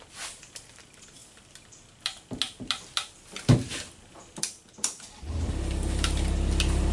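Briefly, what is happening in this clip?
A few sharp clicks and knocks.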